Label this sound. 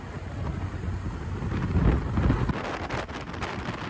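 wind noise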